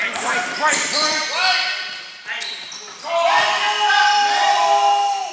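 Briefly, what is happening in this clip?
A basketball bouncing on a gym's hardwood court during a pickup game, with players' voices calling out over it.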